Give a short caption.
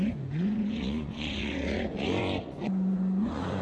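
Jet ski's 6.0 LS V8 engine under load in choppy water, its revs rising and falling over and over as the rider works the throttle and the craft passes.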